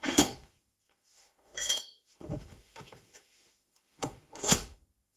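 Sharp metallic clanks and knocks at a steel bench vise as an aluminium strip is clamped and squeezed into a hinge hook: about five separate strikes, one about one and a half seconds in ringing briefly.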